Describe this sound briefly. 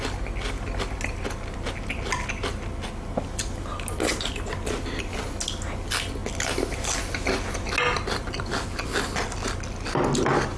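Close-miked chewing of raw salmon sashimi, with wet mouth sounds and a scattering of sharp clicks.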